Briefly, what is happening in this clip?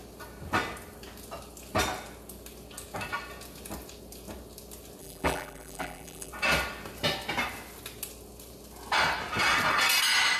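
Dishes clinking and clattering as a plate is fetched: scattered knocks and clinks of crockery in small runs.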